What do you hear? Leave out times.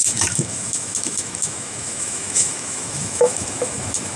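Firewood being chopped, a run of sharp wooden knocks.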